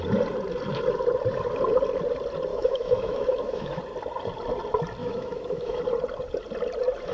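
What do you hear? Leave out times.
Underwater sound picked up by a submerged camera.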